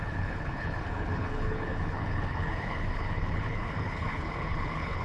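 Cockpit noise of a Beechcraft Premier jet taxiing on its twin Williams FJ44 turbofans: a steady engine whine over a low rumble, the whine rising slightly in pitch partway through.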